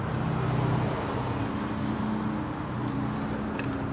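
A car engine running with a low, steady hum, with a couple of faint clicks near the end.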